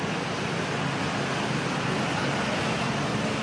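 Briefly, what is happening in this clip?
Steady street traffic: truck and motorcycle engines running under a continuous hum of road noise.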